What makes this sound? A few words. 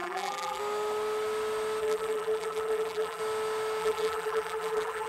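router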